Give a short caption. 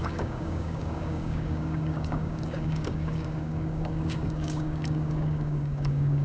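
Steady low hum of the kayak's motor drive, with scattered light clicks.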